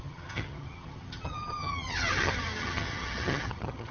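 A single animal cry, falling steadily in pitch and lasting about a second, starting a little before halfway through, over a faint low hum.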